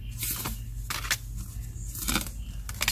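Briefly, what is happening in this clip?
Thick postcards being flipped through and shuffled by hand: irregular papery swishes and card-on-card slides and taps, over a steady low hum.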